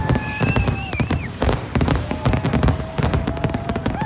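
Fireworks grand finale: a dense, rapid barrage of aerial shell bursts, bangs and crackles overlapping with no pause between them.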